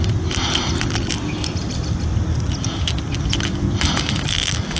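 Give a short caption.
Scattered light clicks and rattles of a metal-hooked topwater lure being worked free of a small smallmouth bass by hand, over a steady low hum.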